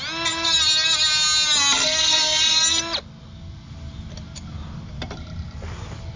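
Milwaukee M12 Fuel 3-inch brushless cut-off tool running its metal cut-off wheel against the end of a Mazda valve cover. It gives a loud, high whine for about three seconds, dipping slightly in pitch as it bites, then stops. A few light clicks of handling follow.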